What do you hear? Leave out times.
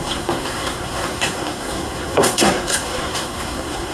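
Occasional clinks and knocks of a utensil against glass bowls and a plate: a handful of separate sharp sounds.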